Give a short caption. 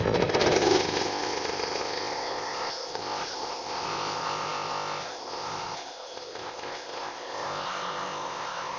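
Echo CS-345 two-stroke chainsaw, just back running after a carburetor cleaning, revving up and down.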